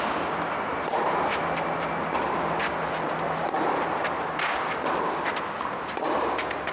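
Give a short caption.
Tennis rally on a clay court: sharp knocks of racket strikes on the ball and of bounces and quick footsteps, over a steady background noise.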